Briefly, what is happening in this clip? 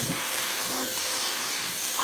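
Electrolux 725 vacuum cleaner running steadily: a hissing rush of air over a steady hum, with a few short knocks.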